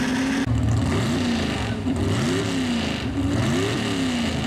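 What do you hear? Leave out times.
Engines of 4x4 pulling trucks.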